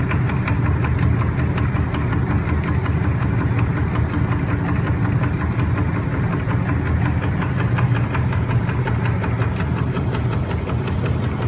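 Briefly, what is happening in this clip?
Home-built magnet engine machine running steadily: its crankshaft, linkages, bearings and flywheels keep up a fast rattle over a low hum.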